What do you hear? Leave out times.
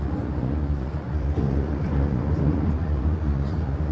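Steady low rumble of a harbour boat under way: engine drone and wind on the microphone.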